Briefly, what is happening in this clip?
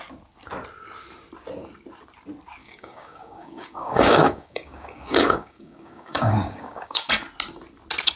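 Eating sounds of fufu and seafood okra soup: chewing, with many short, sharp crunches and mouth clicks coming irregularly.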